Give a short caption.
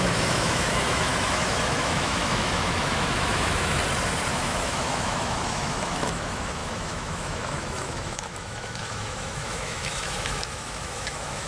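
Diesel passenger locomotive running with a steady low throb as its coaches roll along the rails.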